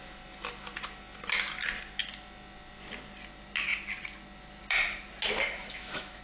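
An egg tapped and cracked open over a glass mixing bowl, with a few light, scattered taps and clicks of shell and small utensils being handled and set down.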